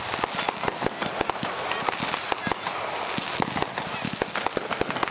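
Aerial fireworks going off in quick succession: a dense, continuous crackle of many sharp pops and bangs, with a brief high whistle about three and a half seconds in.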